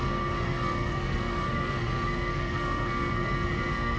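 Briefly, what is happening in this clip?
Running 4-ton R-410A air-conditioning condensing unit, its compressor and condenser fan giving a loud steady hum with several high held tones. The compressor's noise is what the technician calls bad, on a leaking unit short of refrigerant that he is charging.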